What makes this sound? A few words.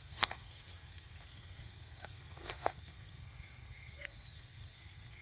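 monkey eating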